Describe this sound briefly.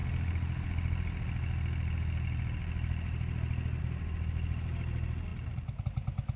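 Old farm tractor engines running steadily under load while pulling plows through stubble, with an even pulsing beat. The engine sound changes abruptly several times as one tractor gives way to another.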